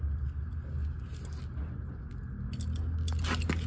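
Soft handling sounds from nitrile-gloved fingers working oil around the rubber gasket of a new spin-on oil filter, with a few sharper clicks near the end, over a steady low hum.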